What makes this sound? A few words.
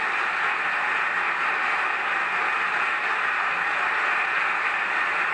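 applause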